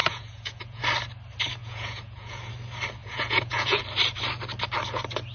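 Paper being rubbed and handled on a desk: a run of short, irregular scraping and rustling strokes over a steady low hum.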